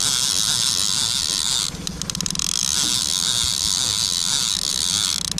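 Fishing reel cranked steadily to winch in a hooked fish, winding in line with a whir that repeats about twice a second. A steady hiss runs under it and cuts out briefly twice, with a few clicks.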